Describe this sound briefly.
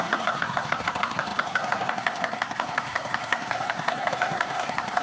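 Single-cylinder diesel engine of a two-wheel walking tractor running steadily, with an even, rapid chugging beat.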